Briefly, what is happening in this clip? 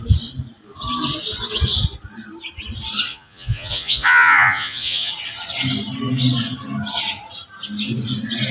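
Birds chirping: a busy run of short, high chirps repeating throughout, with faint voices in the background at times.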